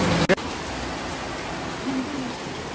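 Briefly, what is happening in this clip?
Steady hiss of rain under faint, indistinct voices.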